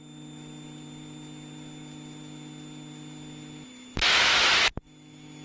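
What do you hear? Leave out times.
Steady low electrical hum in the aircraft's intercom audio.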